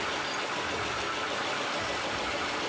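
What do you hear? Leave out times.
Toilet brush tufting machine running with a steady, fast mechanical clatter.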